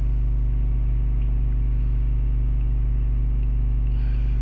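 Loud, steady electrical mains hum: a low buzz with a ladder of evenly spaced overtones, picked up by a webcam's microphone.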